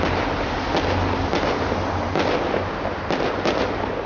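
Aerial fireworks bursting, a rapid run of sharp bangs and crackles about two or three a second.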